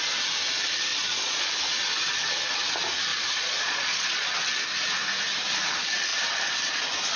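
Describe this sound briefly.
Battery-powered Tomy Trackmaster Thomas toy engine running on plastic track: a steady motor whir with a faint whine and wheel rattle, broken by a few sharp clicks.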